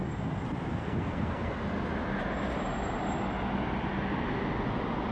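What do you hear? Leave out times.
Steady city traffic and bus running noise, a low rumble with road hiss, heard from a moving bus.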